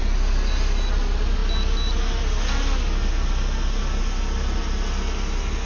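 Small quadcopter drone's propellers buzzing steadily as it hovers and descends to land, over a steady low rumble.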